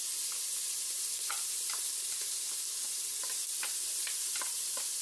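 Chopped onions and minced garlic sizzling in hot olive oil in an Instant Pot's inner pot: a steady hiss with scattered small crackles and pops. A faint steady low hum runs underneath.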